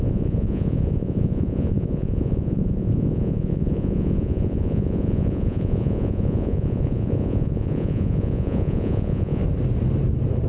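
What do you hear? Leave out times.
Turbocharged all-wheel-drive Subaru rally car's engine driving hard on a dirt stage, its pitch rising and falling with the revs, heard from outside the car with wind buffeting the microphone.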